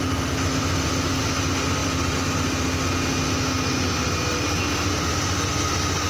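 Rotary bored-pile drilling rig running: its engine hums steadily, with a loud, even hiss on top.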